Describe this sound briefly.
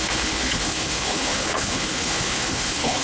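A few faint, sparse metallic clicks of a hex key working the grub screws in a pillow-block bearing's locking collar.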